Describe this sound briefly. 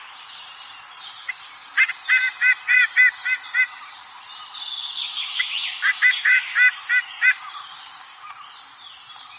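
Sea eagle calling.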